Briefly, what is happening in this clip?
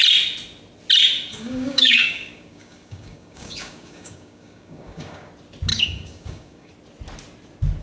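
Caged budgerigars chirping.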